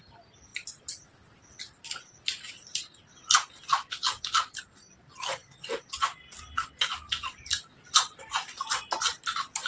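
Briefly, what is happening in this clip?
Close-up crunching and chewing of crisp chips: many short, sharp crackles in irregular runs.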